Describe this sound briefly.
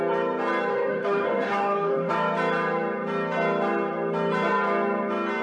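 Full peal of several church bells all ringing at once, a continuous overlapping jumble of strikes, played on a computer bell-ringing simulator.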